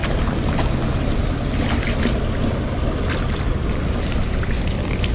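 Steady low rumble and hiss of wind on the microphone, with scattered light clicks.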